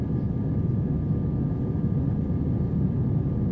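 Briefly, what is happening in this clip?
Airbus A320 in flight heard from inside the passenger cabin: the steady roar of the jet engines and rushing air, with a faint high engine whine held at an even pitch.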